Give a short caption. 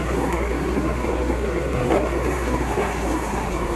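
Motorcycle engine running steadily while riding over a rough dirt and gravel road, with wind noise on the helmet or handlebar camera and scattered knocks from bumps and ruts.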